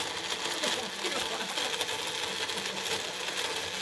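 Magic Bullet personal blender running steadily, its motor whirring as it blends a thick smoothie mix with hard dog-biscuit pieces in it.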